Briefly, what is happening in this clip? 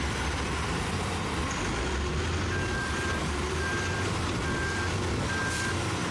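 Heavy diesel earthmoving machines, a bulldozer and excavators, running steadily under load with small changes in engine speed.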